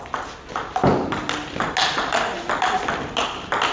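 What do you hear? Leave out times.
Table tennis rally.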